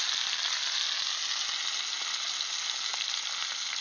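Catfish fillets frying in butter in a cast-iron skillet: a steady sizzling hiss with a few small pops.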